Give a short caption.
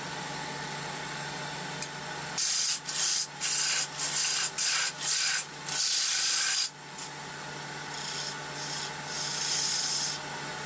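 Wood lathe motor running with a steady hum while a turning tool cuts a spinning zelkova bowl blank, the cut hissing and scraping on and off.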